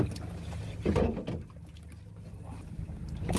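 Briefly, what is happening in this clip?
Seawater pouring from a pump hose and splashing in a plastic basket of live shrimp, over the steady low hum of the fishing boat's machinery.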